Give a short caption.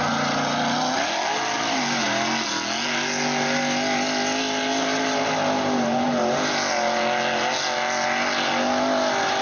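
Big-block engine of a mega mud truck revving hard as it drives through the mud, its pitch rising and falling again and again.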